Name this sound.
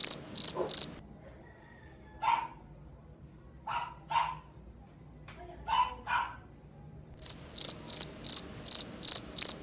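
cricket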